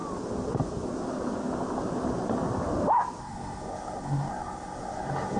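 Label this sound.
dog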